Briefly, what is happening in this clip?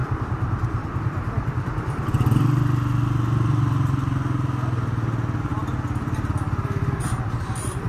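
Motorcycle engine running at idle with a steady, fast putter.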